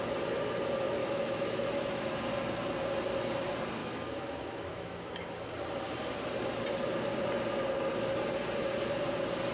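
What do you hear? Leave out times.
Sped-up kitchen audio from a commercial flat-top griddle: the ventilation hum is raised to a steady high tone over sizzling pancakes and bacon. Quick spatula clicks and scrapes are heard throughout.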